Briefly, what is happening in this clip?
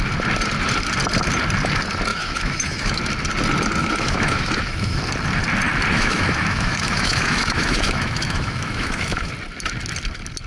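Mountain bike rolling fast down a dry dirt and loose-gravel trail: steady tyre noise over the ground, with the chain and frame rattling and clattering over bumps.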